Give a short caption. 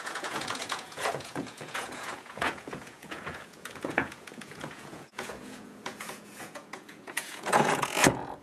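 Several people moving into a small room: footsteps, knocks and handling clatter.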